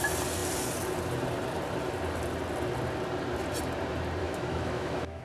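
A sandwich sizzling in a frying pan over a steady hum, with a brighter hiss and a spatula scraping under it at the start as it is lifted out; the sound cuts off suddenly near the end.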